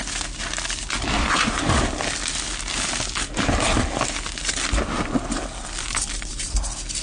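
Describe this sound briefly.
Blocks of gym chalk being snapped and crushed by hand: dry crunching and crackling in an uneven run of crunches as the blocks break and crumble into powder.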